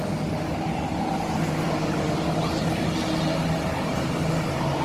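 Engines of a pack of small oval-racing cars running together as they pass on the track, a steady, loud drone.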